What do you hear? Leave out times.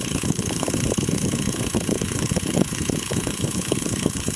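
Small motor of a spinning LED light-up toy running steadily, its whirring blades making a continuous rough whir that starts abruptly.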